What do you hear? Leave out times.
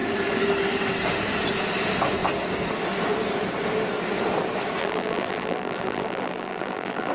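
A Keisei commuter electric train passing close by at low speed. Its wheels click over the rail joints, and a whine slowly shifts in pitch as it builds to a peak and fades.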